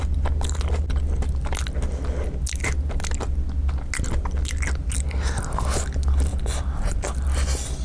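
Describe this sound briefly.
Close-miked chewing and crunchy biting of fried meat pieces, a steady run of irregular crunches and wet chews.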